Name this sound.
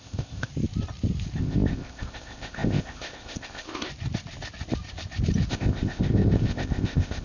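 grinding stone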